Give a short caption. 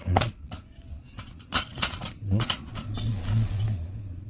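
Metal tripod being handled and its leg sections pulled out: irregular sharp clicks and knocks of the tubes and leg locks.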